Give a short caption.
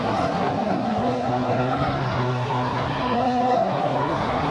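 Steady motor vehicle noise: a continuous rush with a faint low engine hum underneath.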